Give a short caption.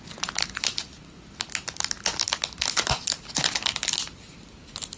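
A foil trading-card pack wrapper being torn open and crinkled.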